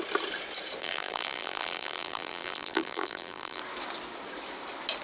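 Metal hardware on a steel crossarm with insulators clinking and tapping as it is handled, with a few sharper knocks and short high jingles scattered through.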